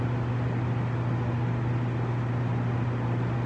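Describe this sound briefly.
Steady low hum over an even hiss with no other events: the constant background noise of the room and recording setup.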